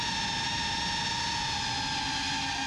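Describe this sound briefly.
A GEPRC CineLog35 FPV drone's brushless motors and ducted 3.5-inch propellers whine steadily in flight, heard from the drone's own camera. The whine's pitch wavers a little up and down with the throttle over a low rushing noise.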